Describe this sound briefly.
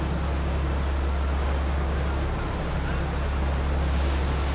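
Passenger ferry under way: a steady low engine drone with the rush of water from its wake, and wind buffeting the microphone.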